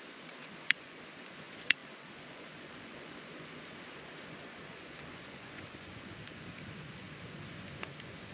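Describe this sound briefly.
Campfire of split wood burning in a stone fire ring over a steady rushing sound.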